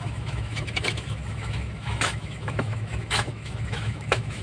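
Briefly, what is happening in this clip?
Kittens' paws and claws scratching and pattering on cardboard boxes as they play-fight.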